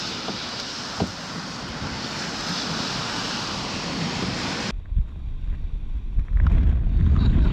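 Tropical-storm wind and wind-driven rain with a steady hiss. About halfway through, this changes abruptly to strong, gusty wind buffeting the microphone, with rough surf breaking behind it.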